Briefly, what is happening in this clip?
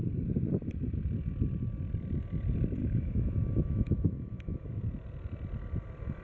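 MD 520N NOTAR helicopter hovering at a distance: a steady low rotor and turbine rumble with a faint high whine, buffeted by wind on the microphone.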